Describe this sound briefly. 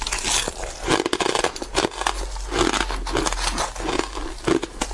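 Close-miked crunching of crushed ice being bitten and chewed.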